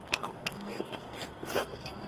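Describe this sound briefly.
Close-up mouth sounds of someone chewing a bite of braised beef-head meat with its skin: soft wet smacks and clicks at irregular intervals.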